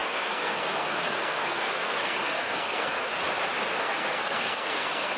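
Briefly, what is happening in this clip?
Wave pool running: artificial waves breaking and rushing across the pool in a steady, loud wash of churning water.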